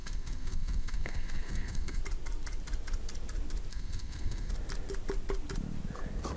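Foam brush dabbing Mod Podge onto a glitter-coated stainless steel tumbler: a run of quick soft taps, several a second, with a couple of louder knocks near the end.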